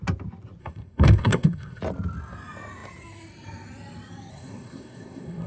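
Motorhome door being unlatched and opened: a few clicks and one loud knock, then a small electric motor whining for about four seconds with its pitch sliding, cutting off suddenly.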